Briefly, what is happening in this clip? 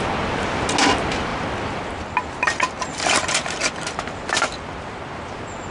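Firewood knocking and clacking.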